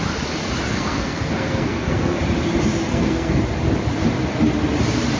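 British Rail Class 319 electric multiple unit pulling into a station platform and running past at low speed, its wheels rumbling on the rails. A steady hum comes in partway through, and there are two brief hisses.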